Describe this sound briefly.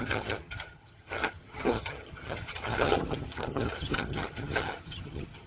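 Husky puppy splashing and pawing at water in a stainless steel bowl: a rapid, irregular run of splashes, with wind rumbling on the microphone.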